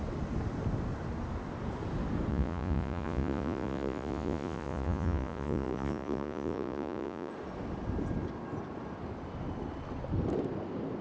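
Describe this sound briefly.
Steady, rumbling outdoor noise from wind buffeting the microphone and street traffic passing over the railroad crossing, with no crossing bell sounding.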